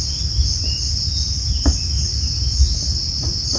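Steady high-pitched insect chorus over a low rumble, with a faint tick about one and a half seconds in.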